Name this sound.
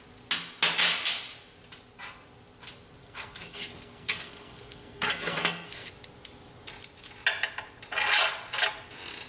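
power drill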